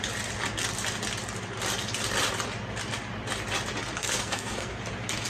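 Irregular crackling and rustling of a wrapper being opened and peeled off a chocolate-coated bar, with a few sharper crinkles.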